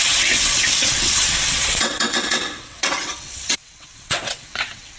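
Masala water heating toward the boil in a metal wok over a wood fire, hissing and sizzling loudly for about two seconds. The hiss then stops abruptly, leaving a quieter spell with a string of sharp pops and clicks.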